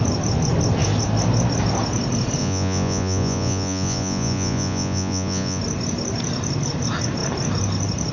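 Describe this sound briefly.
Crickets chirping in a steady, rapidly pulsing high trill.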